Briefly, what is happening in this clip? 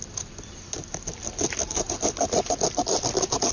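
Knife crunching through a pineapple's tough rind in quick short strokes, in two runs of rapid crisp crunches.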